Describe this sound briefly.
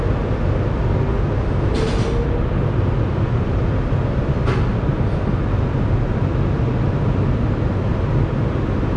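Inside an R211A subway car pulling out of a station: the steady low rumble of wheels on rail and the car running.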